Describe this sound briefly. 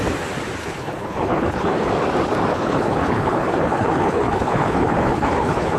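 Traffic on a wet road: tyres hissing on the rain-soaked tarmac, swelling and fading as vehicles pass, under wind rumbling on the microphone.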